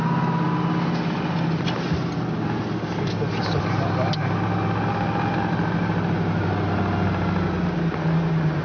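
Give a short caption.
Range Rover engine running steadily while driving through deep snow.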